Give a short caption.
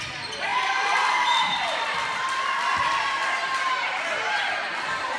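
Basketball bouncing on a hardwood gym floor during play, repeated thuds under the voices of players and spectators, echoing in the large gym.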